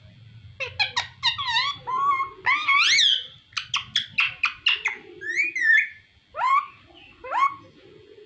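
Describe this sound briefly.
Indian ringneck parakeet chattering.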